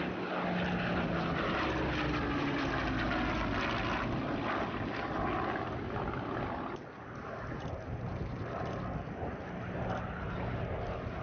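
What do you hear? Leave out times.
Hawker Hurricane's Rolls-Royce Merlin V12 engine and propeller running loud as the fighter makes two passes, the engine note falling in pitch each time it goes by.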